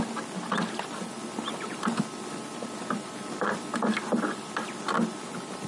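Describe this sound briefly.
Quail shuffling and pecking in a box of hay and sand.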